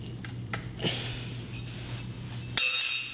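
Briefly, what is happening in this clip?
Welded aluminium plate being handled.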